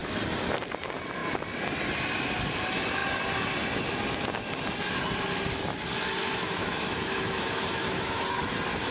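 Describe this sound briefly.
Zip line trolley running down the steel cable: the pulleys whine steadily over a constant rush of wind.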